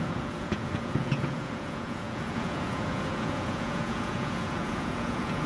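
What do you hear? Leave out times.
Pressed wood pallet machine running with a steady mechanical hum and noise while the moulded pallet is pushed up out of the mould.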